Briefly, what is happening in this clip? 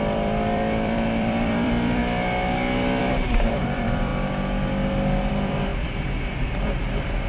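Honda Accord Type-R's 2.2-litre H22A7 VTEC four-cylinder engine under hard acceleration, heard from inside the cabin.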